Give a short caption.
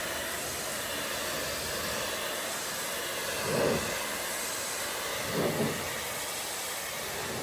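High-pressure washer jet hissing steadily as it sprays the truck cab's panels, rinsing off the snow foam, with a few brief louder swells.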